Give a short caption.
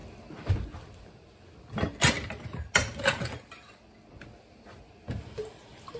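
Scattered knocks and clinks of glass canning jars and their metal lids and rings being handled on a kitchen counter, with a few duller thumps among them.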